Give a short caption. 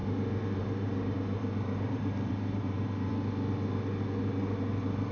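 Steady hum of an electric motor left running, unchanging throughout.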